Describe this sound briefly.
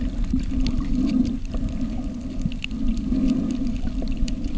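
Muffled underwater sound from a submerged camera: a low, steady hum that swells and fades with water movement.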